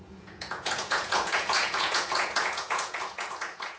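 A small audience applauding, starting about half a second in and dying away near the end.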